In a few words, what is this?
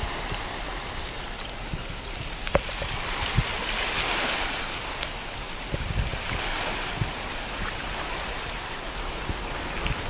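water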